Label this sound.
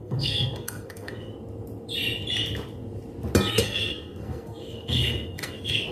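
bird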